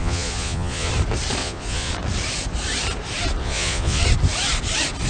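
Repeated rubbing or rasping strokes, about two to three a second, growing louder toward the end.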